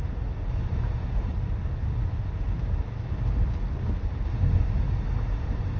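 Inside a suburban electric passenger train running at speed: a steady low rumble of wheels on the track and the carriage in motion.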